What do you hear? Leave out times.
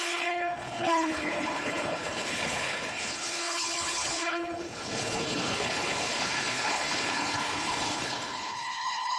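Indian Railways electric locomotive horns sounding in about four long blasts as LHB express trains pass at speed, the pitch dropping as the horn goes by, over the continuous rush and clatter of the coaches on the rails.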